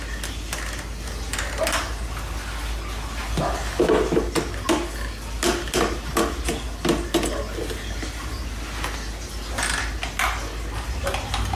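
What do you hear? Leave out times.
Hard plastic toys clicking, knocking and rattling as they are handled and rummaged through.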